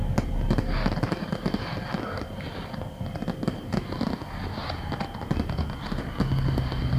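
Fireworks display: a dense barrage of aerial shells bursting, many sharp bangs and cracks overlapping in quick succession.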